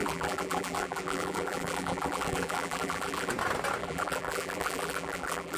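Firecrackers packed inside a burning Ravan effigy going off in a dense, rapid string of bangs and crackles.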